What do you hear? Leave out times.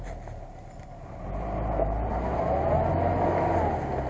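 GAZ-66 truck's V8 petrol engine working hard as the truck pulls through deep mud.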